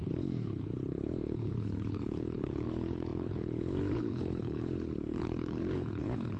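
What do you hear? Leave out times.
Pit bike's small single-cylinder four-stroke engine running under load close up from the rider's own bike, its pitch rising and falling with the throttle over a rough dirt trail.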